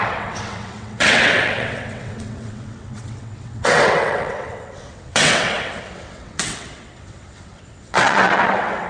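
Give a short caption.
Hand and forearm strikes landing on a student's body in a kung fu body-conditioning drill.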